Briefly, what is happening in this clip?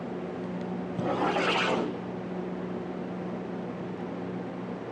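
Steady low machine hum.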